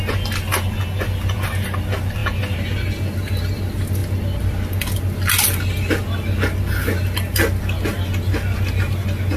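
Close-up chewing and crunching of crisp black ghost pepper potato chips, a string of small crackles with a sharper crunch about five and a half seconds in. A steady low hum runs underneath.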